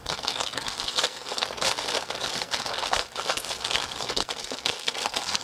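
Crinkly pink polka-dot wrapper from an L.O.L. Surprise doll ball being crumpled and pulled open by hand: irregular crackling that stops just before the end.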